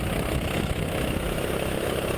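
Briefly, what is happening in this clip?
Onboard sound of a Sodi RT8 rental kart's single-cylinder four-stroke engine running hard under racing load, mixed with wind rushing over the camera microphone. The engine note rises and falls a little as the kart goes through the corners.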